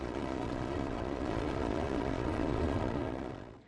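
Rocket engines at liftoff: a steady rushing rumble that fades away just before the end.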